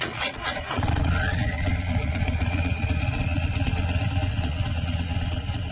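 Motorcycle engine starting and running after a few sharp clicks, with a whine that rises in pitch over its first second and then holds steady.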